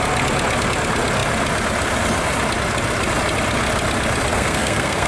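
Tractor diesel engines running steadily at close range, a low, even engine hum with no revving.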